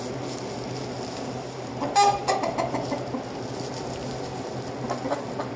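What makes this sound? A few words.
chicken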